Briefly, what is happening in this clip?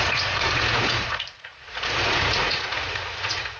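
Oil faintly sizzling and crackling as meat-stuffed bitter gourds (ampalaya) shallow-fry in a pan.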